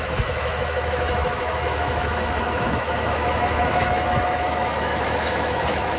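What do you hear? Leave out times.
Tractor engine running at a steady speed, driving PTO-powered farm machinery.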